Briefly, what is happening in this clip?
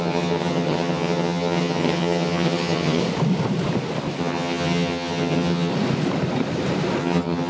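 Miniature railway passenger train running along the track: a steady rumble of its wheels on the rails.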